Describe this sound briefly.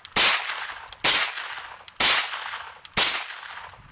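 9mm Kel-Tec Sub2000 Gen 2 carbine fired semi-automatically.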